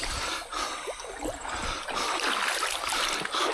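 Irregular small splashes and sloshing as a hooked trout thrashes at the surface of a shallow stream, over the stream's trickle.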